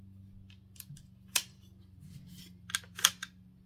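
Sharp metallic clicks of an AR-15-style rifle being handled, about six in all, the two loudest about a second and a half apart, over a low steady hum.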